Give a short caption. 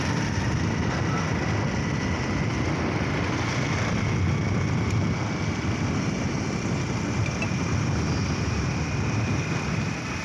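Steady engine and road noise from a moving vehicle, with wind rumbling on the microphone.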